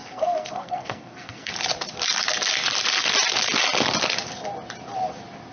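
Foil wrapper of a 2018 Select football card pack being torn open and crinkled. The crackling burst starts a little over one and a half seconds in and lasts about two seconds. Light clicks of cards being handled come before it.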